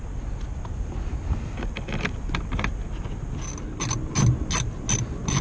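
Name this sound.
ratchet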